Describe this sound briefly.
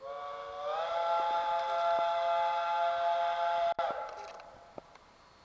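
Steam locomotive chime whistle blowing two long blasts, each a chord of several tones that bends up in pitch just after it opens.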